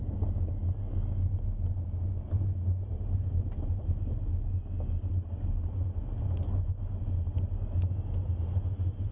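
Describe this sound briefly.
Suzuki Across plug-in hybrid SUV running on electric power along a gravel track, with no engine heard: a steady low rumble of tyres over loose stones, with scattered small stone clicks. Heavy wind noise from the bonnet-mounted microphone.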